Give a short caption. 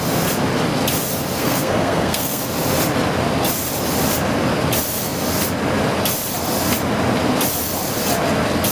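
OPP laminating machine with a chain-knife sheet cutter running at production speed.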